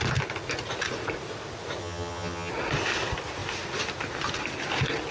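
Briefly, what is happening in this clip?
Light clicks and taps of hands handling a plastic DVD case and its discs.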